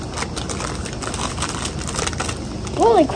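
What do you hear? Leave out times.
Plastic inner bags of cornstarch crinkling as they are handled and emptied into a mixing bowl, a stream of small crackly ticks.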